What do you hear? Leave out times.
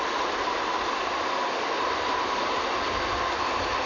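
Steady machinery noise from a drilling rig site: a continuous rushing hum with a steady whine held at one pitch.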